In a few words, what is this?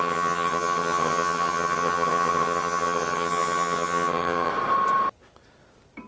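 lathe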